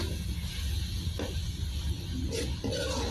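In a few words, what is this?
stirring pan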